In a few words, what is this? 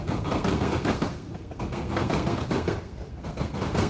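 freight train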